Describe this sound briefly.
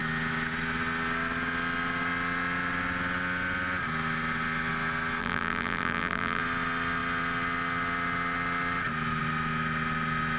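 A vehicle engine running steadily.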